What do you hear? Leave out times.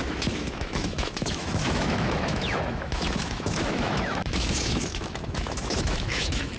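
Film battle sound of a WWII beach assault.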